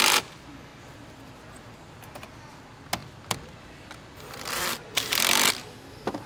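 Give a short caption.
Handling noise while a car battery and its felt insulating cover are refitted.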